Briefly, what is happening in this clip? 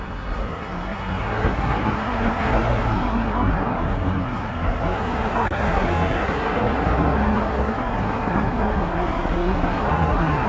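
Busy city road traffic: a steady stream of cars passing close by, each swelling and fading over a continuous low engine rumble.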